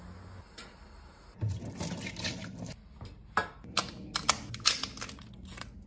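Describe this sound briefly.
Kitchen scissors cutting through a cooked lobster tail's shell.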